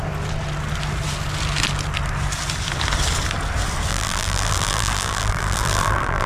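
Wind rumbling on the microphone, with a few sharp crinkles of a plastic food bag being handled.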